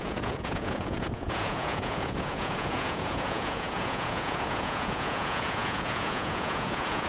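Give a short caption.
Steady wind rush buffeting the microphone of a camera mounted on a motorcycle moving at road speed, mixed with the motorcycle's engine running underneath.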